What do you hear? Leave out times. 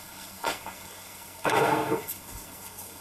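K'nex plastic pieces clicking as they are handled and a rod is snapped into a connector.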